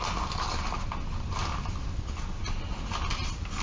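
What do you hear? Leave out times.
Baking paper crinkling and rustling in irregular bursts, with small crackles and ticks, as hands lift it to roll up a sheet of topped focaccia dough on a wooden board.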